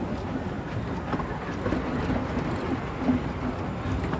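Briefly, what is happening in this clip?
Narrow-gauge steam train running along the track, heard from the locomotive's footplate.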